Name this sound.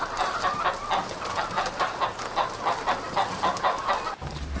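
dog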